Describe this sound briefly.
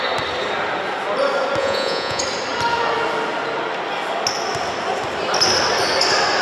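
Sports-hall sound during youth basketball free throws.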